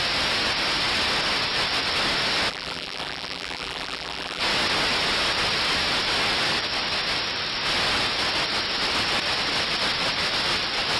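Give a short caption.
Loud, steady static hiss that covers everything else, with no change in level.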